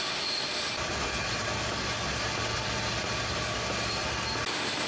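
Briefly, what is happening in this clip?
Tinplate can-body production line machinery running: a steady machine hum with a constant tone and a run of regular clicks and clatter as can bodies move along the conveyors. The sound changes abruptly several times.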